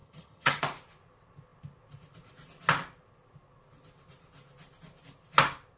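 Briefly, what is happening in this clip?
Kitchen knife cutting an onion on a chopping board.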